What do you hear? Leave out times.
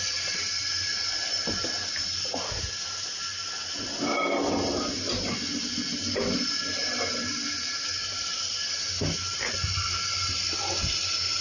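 Kitchen tap running into a sink while a frying pan is washed, with scattered knocks and clatters of the pan against the sink.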